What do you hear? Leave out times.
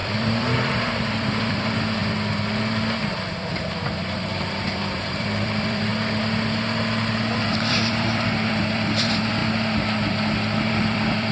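Lifted 4x4 truck's engine held at high, steady revs in deep mud.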